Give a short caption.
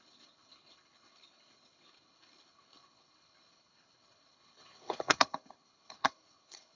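Petrol pouring from a plastic bottle into a scooter's fuel tank filler neck, a faint trickle.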